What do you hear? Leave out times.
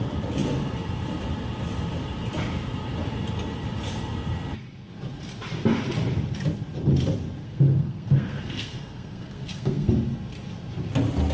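Water churning and sloshing in a stainless steel sink of ice water as a mesh basket of shelled peas is plunged and swirled, with irregular splashes.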